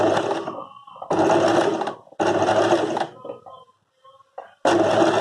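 Usha Janome electric sewing machine stitching in about four short runs of a second or so each, with brief pauses, as the hoop is guided by hand for free-motion embroidery.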